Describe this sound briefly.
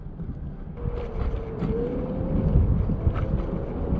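A motor running steadily.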